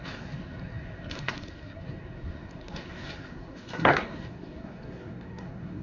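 Footsteps and the shifting of weight on old wooden floorboards, with scattered creaks, knocks and crunches of debris underfoot; one louder one about four seconds in.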